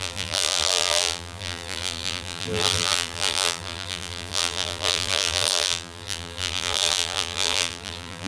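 3x3 Rubik's cube being turned quickly by hand during a speedsolve: rapid plastic clicking and clacking in bursts of several turns, with short pauses between the bursts.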